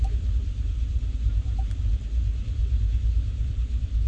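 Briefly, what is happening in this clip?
Steady low rumble under a faint even hiss.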